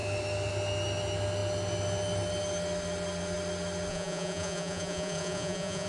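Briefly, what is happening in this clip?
Front-loading washing machine spinning a puffer jacket.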